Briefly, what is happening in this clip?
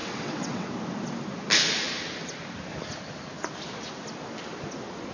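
Three sharp knocks or bangs in quick succession, each dying away with a trailing echo, with a few faint, short high chirps in between over near silence.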